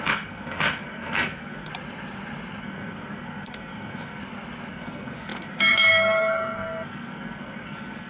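Three quick swishes about half a second apart, a few light clicks, then a single metallic clang that rings for about a second, over a steady low hum.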